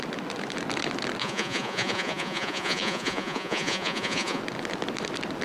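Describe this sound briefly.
Steady rain falling, with scattered sharp ticks and pops.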